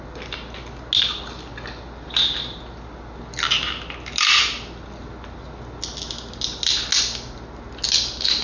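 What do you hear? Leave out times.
Cooked Dungeness crab shell being cracked and snapped apart by hand, close up: sharp cracks at irregular intervals.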